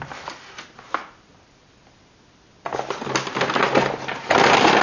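Brown paper gift bag crinkling as it is pulled open and hands rummage inside it. A short rustle comes first, then after a pause a longer run of crinkling that grows louder toward the end.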